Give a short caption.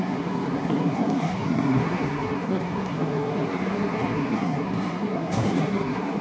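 Steady engine and road noise inside a moving bus.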